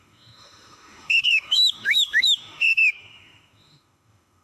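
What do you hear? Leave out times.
Male oriental magpie-robin (kacer) singing.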